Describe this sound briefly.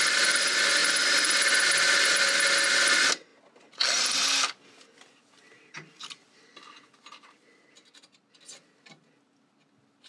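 Electric drill drilling a hole into the lathe's bed casting through a clamped steel guide block.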